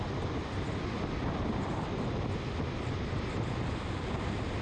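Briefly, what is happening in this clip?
Steady wind rush and road noise from a motorcycle riding at speed, with wind buffeting the on-board microphone.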